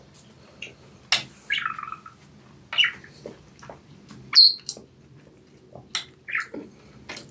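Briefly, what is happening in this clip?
Eating sounds: a fork clicking and scraping against a stainless-steel pan, with chewing and lip smacks. They come as scattered short clicks and brief squeaky bits.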